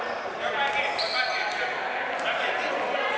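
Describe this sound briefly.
Dodgeball players shouting and calling out to each other over one another, with dodgeballs thumping and bouncing on the wooden court floor at intervals. The sound echoes in a large sports hall.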